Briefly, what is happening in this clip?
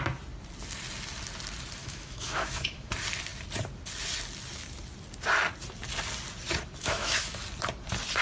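Slime being squeezed, stretched and pressed by hand.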